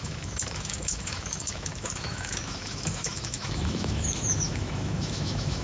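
Rainwater dripping from the end of a downpipe: irregular sharp drips splashing. About three and a half seconds in, this gives way to a steady patter of rain on a wet lane, with a few short bird chirps.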